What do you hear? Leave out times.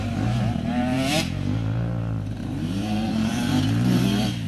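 KTM enduro dirt bikes riding a tight dirt course, their engines revving up and easing off over and over, the pitch rising and falling with each throttle opening and turn. Louder spells come as a bike passes close.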